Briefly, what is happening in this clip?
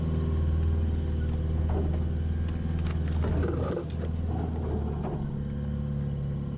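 Land Rover's engine running at low speed, heard from inside the cab as the 4x4 creeps along an off-road track.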